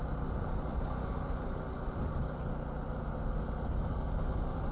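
Suzuki V-Strom 250 motorcycle engine running steadily under way, holding an even pitch with small swells in loudness.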